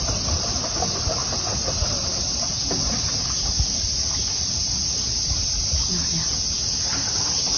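Summer cicadas singing in a steady, unbroken high-pitched chorus, with a low rumble underneath.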